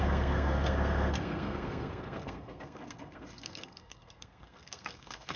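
Peterbilt 379's C15 Caterpillar diesel idling with a steady low rumble through 8-inch stacks, then cutting out about a second in as the engine runs down. A scatter of light clicks and ticks follows.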